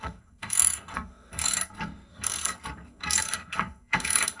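Socket ratchet wrench clicking as it is worked back and forth to tighten a cap screw, about five ratcheting strokes a little under a second apart.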